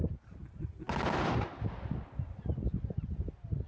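Staged battle pyrotechnics on a film set: a loud rattle of rapid reports about a second in that dies away over about half a second, with scattered low thuds before and after.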